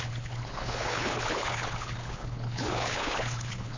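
Small waves of the calm Baltic Sea lapping on a sandy, stony shore, washing in three times, over a steady low hum.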